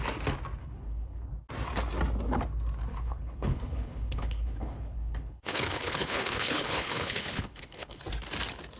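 Paper and foil wrapping crinkling and tearing as a purple sweet potato is unwrapped by hand. It comes in several short stretches that start and stop abruptly, with the busiest crinkling about five and a half to seven and a half seconds in.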